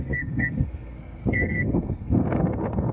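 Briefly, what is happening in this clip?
Steady low rumble of wind on the microphone, with short high beeps over it.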